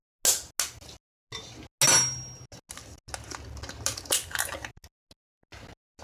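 An egg being tapped to crack it into a plastic mixing bowl with a wire whisk in it: a few sharp taps, one louder knock about two seconds in that rings briefly, then a quick run of taps just after four seconds.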